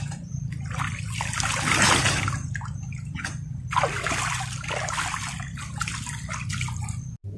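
Water sloshing and trickling in irregular bursts, cutting off suddenly near the end.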